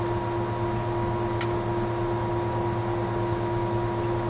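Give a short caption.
Liebherr LR1200 crawler crane's diesel engine running steadily: a low hum with a steady whine above it, and a few faint clicks.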